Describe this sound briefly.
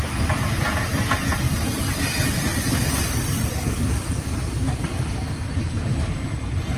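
Berlin S-Bahn class 485 electric multiple unit passing close by, its wheels and running gear making a steady rumble on the rails.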